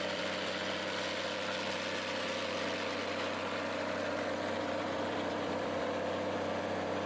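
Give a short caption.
Minneapolis-Moline tractor engine idling steadily, with an even low hum and no change in speed.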